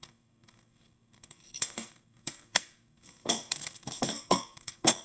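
Weighted speed-stacking training cups (Super Stacks) clacking against each other and the table as they are stacked up fast: a few scattered clicks at first, then a rapid run of clattering from about one and a half seconds in.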